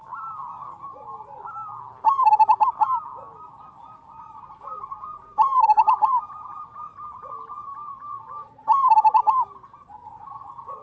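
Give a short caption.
Zebra dove (perkutut) cooing.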